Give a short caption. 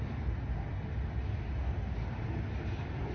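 Intermodal freight train's container wagons rolling past steadily, a continuous low rumble of wheels on rail.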